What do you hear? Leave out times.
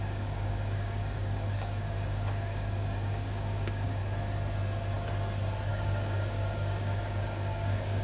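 KitchenAid stand mixer motor running steadily, a constant hum as it drives the meat grinder attachment, pushing sausage mince out through the stuffing tube into the casing.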